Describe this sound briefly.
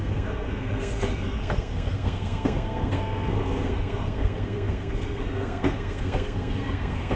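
JR East E217 series electric train rolling slowly past over station trackwork, with a steady rumble and wheels clicking over rail joints and points.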